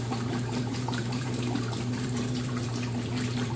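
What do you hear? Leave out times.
Washing machine with water running in it: a steady rush of water over a low, even hum that does not change.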